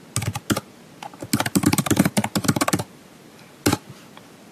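Typing on a computer keyboard: quick runs of keystrokes for about three seconds, then a few single key taps near the end.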